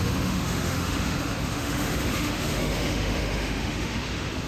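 Road traffic on a rain-wet street: a steady hiss of tyres on the wet surface with the low hum of vehicle engines.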